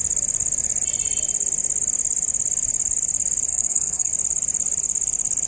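Insects, crickets, trilling in a steady high-pitched chorus with a fast, even pulse.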